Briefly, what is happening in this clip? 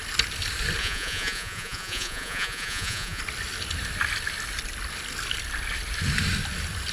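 A racing kayak being paddled: the double-bladed paddle dips and splashes in repeated strokes, with water dripping and lapping along the hull. A low wind rumble on the microphone runs underneath.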